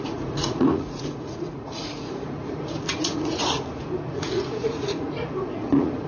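Kitchen utensils handled at a ceramic mixing bowl: a sharp clink about half a second in and another near the end, with soft scraping and rattling of plastic measuring spoons between.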